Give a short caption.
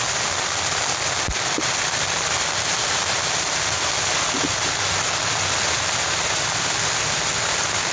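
Steady rain falling and pattering on surfaces, with a few short, sharp clicks scattered through it.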